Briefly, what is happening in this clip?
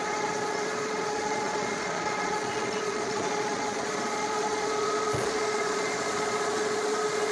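Hunkeler continuous-paper finishing line running steadily at a slow 70 metres per minute, unwinding a roll of 520 mm paper: a steady machine hum with several held tones.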